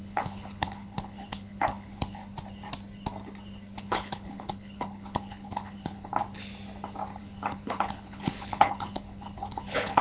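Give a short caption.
Wooden pestle pounding garlic and ginger in a metal mortar bowl.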